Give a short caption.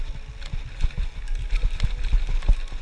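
Specialized Stumpjumper FSR full-suspension mountain bike rolling fast down a rocky dirt trail: constant rattling and clicking from the bike and tyres on loose gravel, over a low rumble of wind buffeting the camera's microphone.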